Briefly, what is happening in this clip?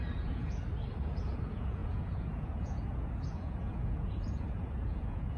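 Small birds chirping, a long run of short high chirps over a steady low background rumble.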